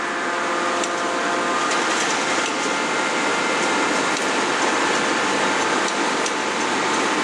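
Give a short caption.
Steady running noise of hydraulic closed-die forging hammer and forging manipulator machinery between blows, with no hammer strike.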